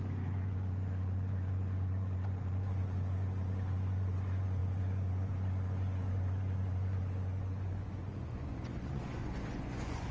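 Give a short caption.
Motorboat engine running steadily under way, with water rushing past the hull and wind on the microphone.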